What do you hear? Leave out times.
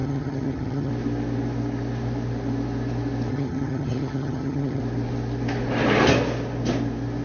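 Kitchen clatter over a steady low hum.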